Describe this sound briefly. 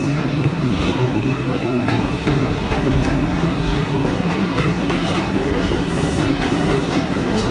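New York City subway train running through the station: a steady loud rumble with the wheels clicking over the rails.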